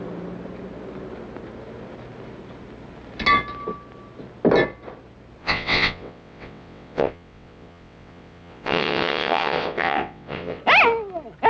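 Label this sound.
dog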